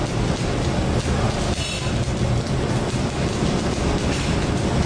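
Steady crackling and sizzling of electric arc welding, like rain, over a continuous low rumble.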